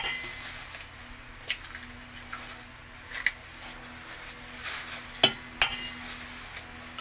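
Eggs tapped against the rim of a stainless steel bowl and cracked open: a few sharp clicks, the loudest pair about five seconds in.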